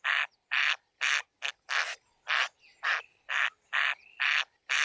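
A duck quacking, a steady run of short harsh quacks at about two a second.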